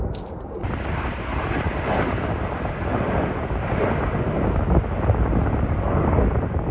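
Formation of display jets flying past: a loud, steady jet roar that swells about half a second in.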